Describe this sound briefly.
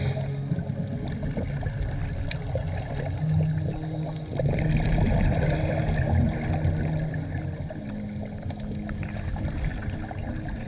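Scuba diver breathing underwater through a regulator.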